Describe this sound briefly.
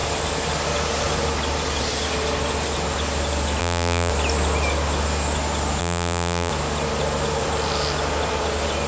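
Steady, high-pitched chorus of insects such as crickets, trilling without a break, with a faint low hum underneath.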